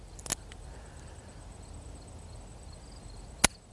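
Rock Island Armory AL22M stainless .22 Magnum revolver being dry-fired in single action on spent cases. A click about half a second in comes as the hammer is cocked. A sharper, louder click near the end comes as the trigger breaks and the hammer drops.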